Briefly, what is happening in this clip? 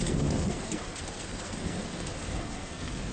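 Heavy rain falling steadily, with low rumbles swelling up a few times.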